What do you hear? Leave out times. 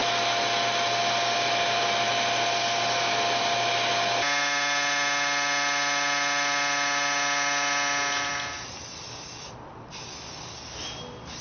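Sandblasting cabinet's blast gun hissing steadily as it blasts the jack's cast base, with steady humming tones underneath that change a few times.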